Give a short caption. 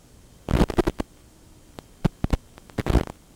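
Steady hiss broken by about a dozen irregular sharp crackles and pops, some in quick clusters: static on the audio of an analog FPV drone video feed.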